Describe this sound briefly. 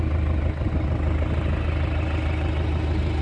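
Farm tractor engine idling steadily, a loud deep even hum with no revving.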